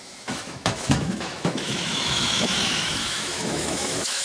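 A few clanks of a thin sheet-metal panel being handled. Then a handheld electric sheet-metal shear runs steadily, cutting through the sheet, with a brief break near the end.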